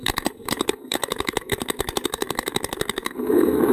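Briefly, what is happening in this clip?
Paintball markers firing rapid strings of shots, a fast popping.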